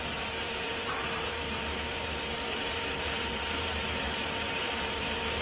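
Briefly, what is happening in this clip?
Self-suction bean flour grinder running steadily, a constant whine and hum with a rush of air through its suction hose and cyclone as it grinds beans to flour.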